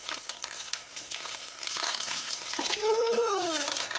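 Shiny gift-wrapping paper crinkling and crackling under a small child's hands as she starts to open a wrapped box. A drawn-out voice sound, rising then falling in pitch, comes near the end.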